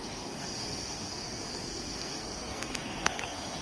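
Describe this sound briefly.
Water rushing steadily over a small canal weir.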